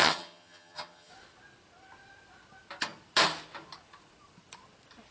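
Two loud, sharp knocks about three seconds apart, with a few lighter clicks, as a small wooden frame is handled and knocked on a garden wagon.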